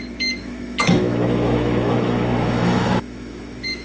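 Microwave oven keypad beeping twice as buttons are pressed, then a click as the oven starts and a steady hum as it runs for about two seconds before cutting off. A single short beep sounds near the end.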